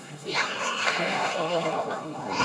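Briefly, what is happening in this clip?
Young children's voices at play.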